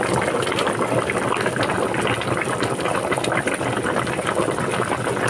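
A pot of chicken and vegetable soup boiling steadily: a dense, even patter of small bubbles popping at the surface of the broth.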